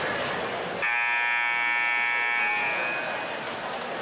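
Gym scoreboard horn sounding one long, buzzy blast that starts suddenly about a second in and fades out after about two seconds, the signal that the timeout is over, with crowd chatter around it.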